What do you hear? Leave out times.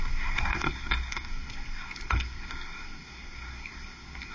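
Downhill mountain bike running fast down a dirt trail, heard from the rider's helmet.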